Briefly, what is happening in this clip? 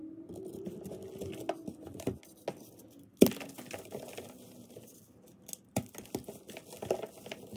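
Hands crushing and crumbling dry chunks of reformed gym chalk: a steady run of dry crunches and crumbling, broken by sharper cracks as pieces snap.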